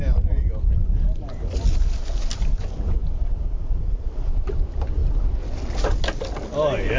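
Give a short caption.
Voices talking indistinctly in a few short stretches over a steady low rumble of wind on the microphone, with a few sharp knocks.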